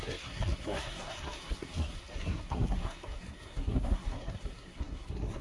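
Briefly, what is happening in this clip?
Wind buffeting the microphone.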